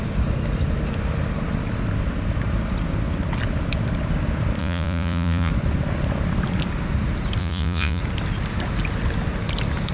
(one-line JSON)
{"title": "river Drava, Ptuj - river flow", "date": "2014-06-28 20:46:00", "description": "saturday evening soundscape close to the river Drava, cumulonimbus cloud reflected with descending sun, works on not so far away bridge, swifts and river gulls ...", "latitude": "46.42", "longitude": "15.87", "altitude": "224", "timezone": "Europe/Ljubljana"}